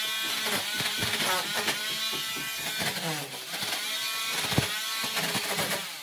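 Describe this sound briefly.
Electric rotary hammer with a chisel bit hammering old plaster off a brick wall. It runs continuously with a few brief pauses.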